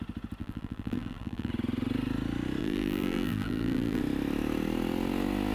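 Honda CRF300L's single-cylinder four-stroke engine through a Yoshimura RS-4 full exhaust system, pulsing at low revs and then accelerating. The revs climb, fall at an upshift about three seconds in, and climb again to a second upshift near the end.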